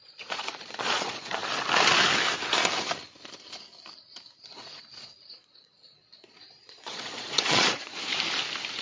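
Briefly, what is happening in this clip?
Dry leaf litter and twigs on the forest floor crunching and rustling as it is disturbed.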